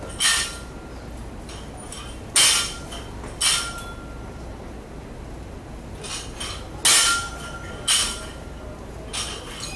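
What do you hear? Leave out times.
Loaded barbell with bumper plates and small steel change plates clanking on a rubber lifting platform during repeated snatches.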